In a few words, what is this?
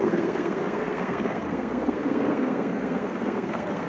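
helicopter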